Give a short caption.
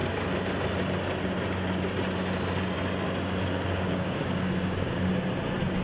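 Kubota DC-70 rice combine harvester's diesel engine running steadily, a constant low drone with no change in pace.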